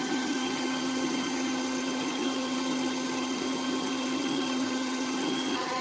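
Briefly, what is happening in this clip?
Bajaj Rex 500 mixer grinder running, its stainless-steel jar grinding dried tulsi (holy basil) leaves to powder: a steady motor whine over a noisy grinding hiss.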